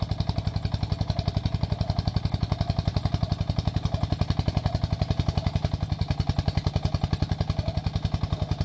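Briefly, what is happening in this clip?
Single-cylinder diesel engine of a công nông two-axle-drive farm tractor running steadily under load, pulling a trailer piled with rubber-tree stumps. It gives a rapid, even thudding that grows a little louder as the tractor comes closer.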